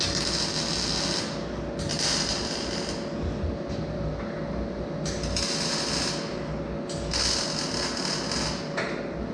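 Electric arc welding on a square-tube steel frame: four short welds, each a crackling hiss of about a second and a half that starts and stops abruptly, with short gaps between them. A steady low hum sounds underneath.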